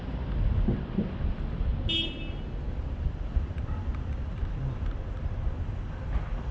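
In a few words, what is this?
traffic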